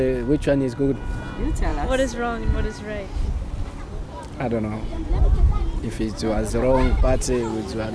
Albert Park, Durban, South Africa - I was a journalist in my country...
A gathering of makeshift shelters in a public park in the city of Durban, South Africa. A group of Congolese have been living here under plastic cover since June. Pots over open wood fires, washing on lines between the trees, many children are running around the huts. What happened? What made the group settle here under precarious conditions? What happens to the children when it's raining…? Gideon, a local passer-bye talks to Delphine, one of the group who is now living at Albert Park. Delphine responds with questions and songs and tells their story....
12 October 2008, 14:16